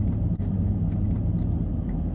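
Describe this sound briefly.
Car engine idling, a steady low hum heard from inside the cabin.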